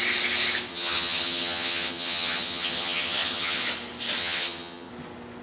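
Aerosol can of brake cleaner hissing as it sprays onto a disassembled brake caliper half to rinse out the brake fluid. It goes in long spurts with short breaks about a second in, two seconds in and around four seconds, then stops shortly before the end.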